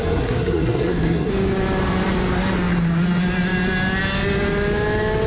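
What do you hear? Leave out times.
Onboard sound of a racing kart's two-stroke engine at full race pace. Its pitch climbs steadily along each straight and drops sharply several times as the driver lifts and brakes into corners, over a constant rush of wind and tyre noise.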